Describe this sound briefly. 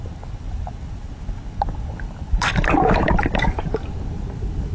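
Water heard from below the surface as a smallmouth bass is let go from a hand: a steady low rumble with a few sharp clicks.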